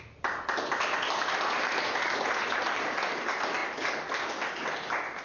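Audience applauding, many hands clapping at once; it starts suddenly under half a second in, holds steady, and dies away near the end.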